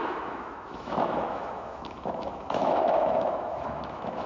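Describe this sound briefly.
A padel ball being hit back and forth in a rally: about half a dozen sharp pops of racket on ball and ball on court, each with a long echo under the court's fabric dome.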